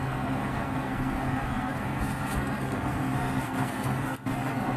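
A steady engine hum running under busy market background noise, with light crinkling of plastic bags being handled.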